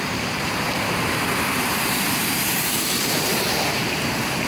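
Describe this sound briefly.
Road traffic: cars passing one after another on a busy street, each swelling and fading.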